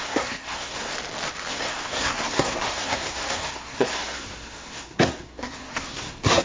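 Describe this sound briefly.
A plastic bag of rice cakes crinkling as it is handled.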